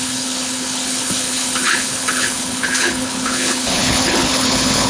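Thinly sliced beef sizzling in a large wok over high heat while a long-handled spatula stirs it, with a few short scrapes of the spatula against the wok. The sizzle grows louder about four seconds in.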